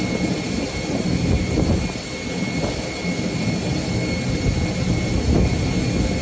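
Jet engines of a flydubai Boeing 737 running as the airliner ploughs through deep standing floodwater: a steady, continuous rushing noise with a faint high, even whine.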